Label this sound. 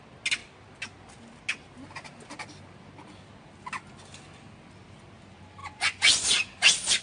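animal calls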